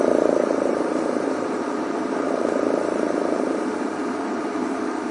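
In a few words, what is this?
vehicle engine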